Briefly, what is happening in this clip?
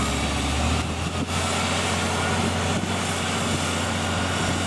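Fendt 936 Vario tractor's six-cylinder diesel engine working hard under load, pulling a six-furrow Lemken Juwel 8 reversible mounted plough, with the rush of soil pouring off the plough bodies.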